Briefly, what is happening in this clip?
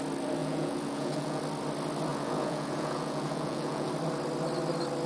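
RAF 2000 gyroplane's Subaru flat-four engine running steadily at low power on the ground before takeoff, heard from the open cockpit.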